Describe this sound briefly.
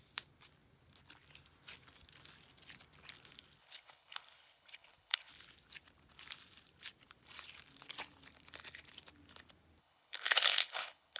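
Glossy blue clear slime with small jelly cubes being poked, squeezed and kneaded by hand, making clicky squelching sounds.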